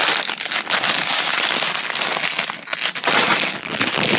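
Ruffles potato chip bag crinkling as it is handled, a continuous plastic rustle made of many small crackles, louder bursts of crinkling near the end.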